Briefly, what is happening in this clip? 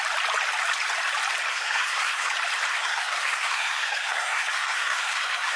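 Steady stream-like trickling of running water.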